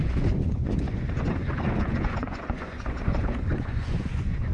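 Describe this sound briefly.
Wind rushing over the camera microphone on a fast mountain-bike descent, with the enduro bike knocking and rattling over rough trail.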